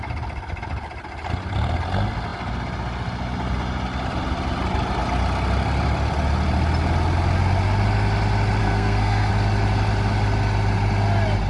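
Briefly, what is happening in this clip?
Tractor diesel engines working hard under heavy pulling load in a tractor tug-of-war.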